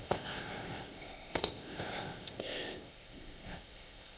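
Computer mouse clicking, with a sharp double click a little under one and a half seconds in and a few softer clicks, over faint room noise.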